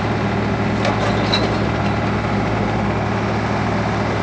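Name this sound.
wood chipper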